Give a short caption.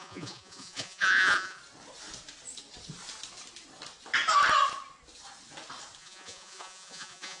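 A pug and a baby at play: four short, loud cries, a mix of a baby's shrieks of laughter and a dog's barks, with small knocks in between.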